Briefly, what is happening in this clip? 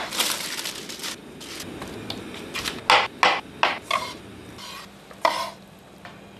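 Kitchen cookware and utensils being handled: a string of separate clatters, clinks and knocks of metal, trays and bowls, with a few short stretches of hiss.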